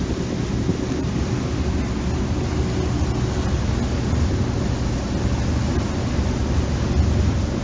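Steady wind buffeting the microphone on the open deck of a ferry underway, over a low rumble and the rush of water churned up by the ferry's passage.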